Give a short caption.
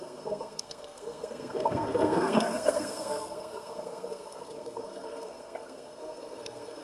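Scuba diver breathing out through a regulator underwater.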